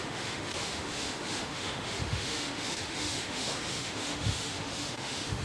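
A chalkboard duster scrubbed back and forth across a chalkboard: a rhythmic rubbing hiss, about two to three strokes a second, with a few dull knocks along the way.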